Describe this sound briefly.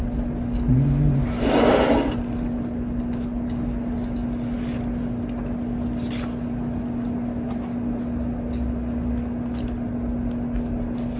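A steel knife and fork scraping and clicking against a ceramic plate while cutting through toast topped with avocado and a fried egg, with a few sharp clinks. A steady low hum runs underneath.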